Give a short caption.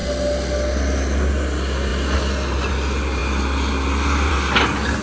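XCMG XE135B excavator working a soil pile: the diesel engine runs with a low rumble that swells under load as it digs, over a steady whine.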